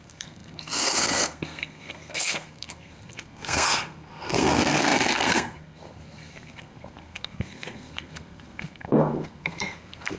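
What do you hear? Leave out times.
Ramen noodles and tonkotsu broth being slurped.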